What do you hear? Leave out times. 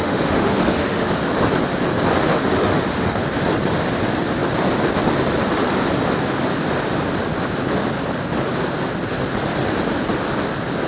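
Car engine running steadily.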